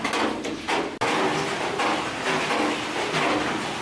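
Water sloshing in a steel bowl as a hand stirs sliced banana flower soaking in it, a few quick splashy strokes. About a second in these stop abruptly and give way to a softer, steady background hiss.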